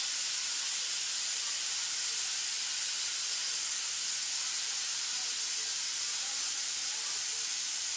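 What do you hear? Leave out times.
Aluminium stovetop pressure cooker whistling.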